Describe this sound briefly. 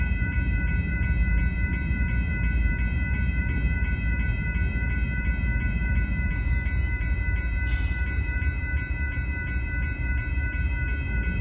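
Railroad grade-crossing warning bell ringing at an even rhythm over the low rumble of a nearby train.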